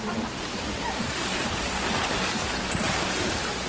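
Tent fabric rustling as it is handled, with a short knock about three seconds in and two brief high bird chirps.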